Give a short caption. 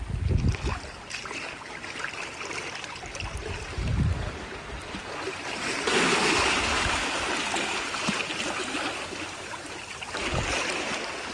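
Seawater washing and lapping at the shoreline, swelling louder a few times, with low rumbles of wind on the microphone now and then.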